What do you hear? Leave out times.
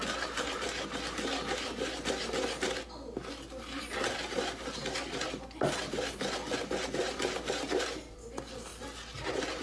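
Wooden spoon stirring thick dough in a plastic mixing bowl as flour is worked into the wet mixture: quick, rhythmic scraping and rubbing with a few brief pauses.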